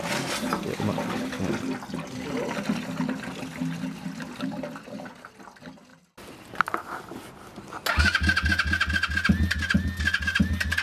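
Petrol gurgling from a jerry can spout into a pit bike's fuel tank for about six seconds. After a short break, the Kurz RT1 pit bike's engine comes in suddenly near the end and runs with a steady rapid beat.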